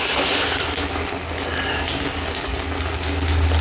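Eggs and tomato slices frying in oil in a pan: a soft, steady sizzle with scattered crackling pops. A low rumble swells underneath in the second half.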